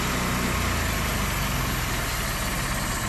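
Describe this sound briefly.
Hydraulic portable sawmill's engine running steadily.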